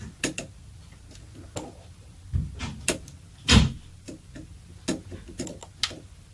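Scattered small clicks and knocks of a plastic power-cable connector being handled and pushed into its socket on an inverter's control board. The clicks come at irregular intervals, and the loudest is about four seconds in.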